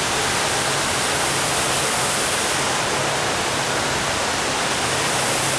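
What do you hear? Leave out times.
Indoor waterfall falling steadily, an even rush of water.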